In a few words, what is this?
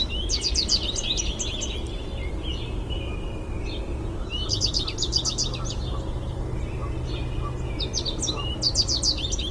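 songbird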